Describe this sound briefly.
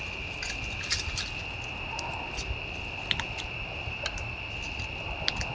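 Night insects trilling in one steady, continuous high note, with scattered short clicks and ticks on top.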